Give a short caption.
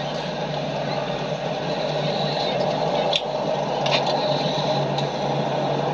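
Steady outdoor background noise with a low, even hum underneath, from riverside footage playing back.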